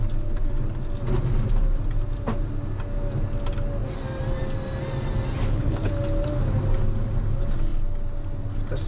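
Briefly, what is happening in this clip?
Ponsse Scorpion King harvester running, heard from inside the cab: a steady engine drone with a steady higher whine over it. Frequent sharp knocks and cracks come as the H7 harvester head grips, feeds and delimbs a felled tree stem.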